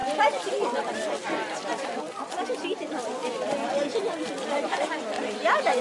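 Several people chattering at once in a steady babble of overlapping voices, with one voice rising sharply in pitch near the end.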